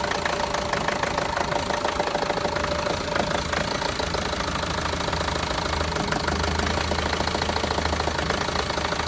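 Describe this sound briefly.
Renault Master van engine running steadily at idle with an even, rapid pulse. It has a misfire fault, logged as DF065, that four new injectors have not cured, and the owner does not know the cause.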